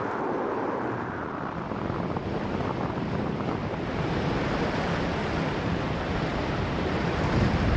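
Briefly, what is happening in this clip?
Wind rushing and buffeting over the camera microphone of a paraglider pilot in the air, a steady rumbling noise.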